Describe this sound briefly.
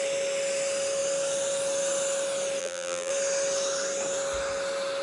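Uneeda Ekasand 5-inch random orbit sander running with its connected dust-extraction vacuum while sanding down high spots in cured epoxy: a steady whine over a loud rushing hiss.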